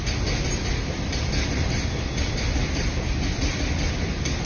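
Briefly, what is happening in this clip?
A long goods train of covered hopper wagons rolling steadily past close by: an even rumble and rattle of wheels and bogies on the rails, with quick clicks running through it.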